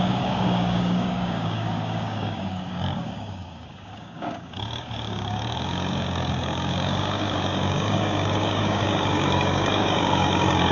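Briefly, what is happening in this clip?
Farm tractor engine running as it pushes soil with a front blade. It grows louder as the tractor comes close, and its note rises and falls a few times.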